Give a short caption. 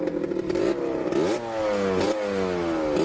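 90cc two-stroke dirt bike engine with a Yasuni exhaust, revved in short repeated throttle blips, each rev rising sharply and sagging back.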